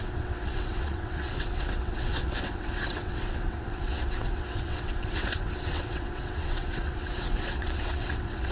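Yu-Gi-Oh! trading cards sliding and flicking against each other as a stack is flipped through one card at a time, with a sharper click a little past halfway, over a steady low rumble.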